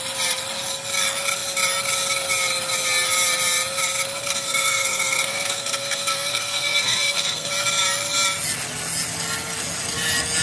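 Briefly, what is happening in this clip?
Power tool running with a steady, slightly wavering whine over a rasping grinding noise, as when metal is being ground or cut.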